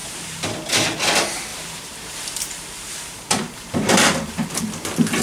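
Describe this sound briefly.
Glass terrarium lids and doors being handled.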